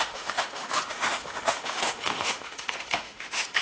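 Leatherman Raptor rescue shears snipping through a sheet of paper: a quick, irregular run of short cutting snips with paper rustle. The paper cuts cleanly without folding into the blades.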